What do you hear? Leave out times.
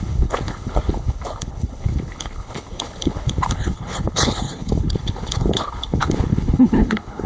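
Outdoor wind buffeting the microphone as an uneven low rumble, with scattered clicks and knocks from the camera being handled.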